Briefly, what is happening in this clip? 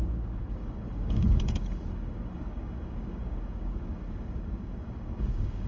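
Road and engine noise heard inside a moving car's cabin: a steady low rumble, with a few louder swells or bumps.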